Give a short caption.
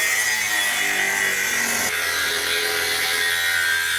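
Small cordless grinder with a cutting disc slicing through the steel bumper bar to trim it flush.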